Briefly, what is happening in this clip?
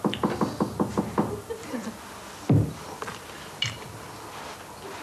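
A quick run of light taps.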